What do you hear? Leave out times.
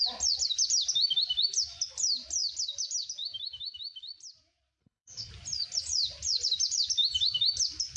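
A white-eye (pleci) singing: long, loud bursts of rapid, high twittering trills, broken by short pauses.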